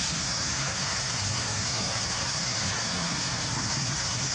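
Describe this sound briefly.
Steady low rumble under a constant high hiss of background noise, with no distinct calls.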